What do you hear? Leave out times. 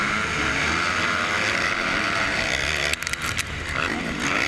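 A field of motocross bikes on the starting line, engines idling and repeatedly blipped.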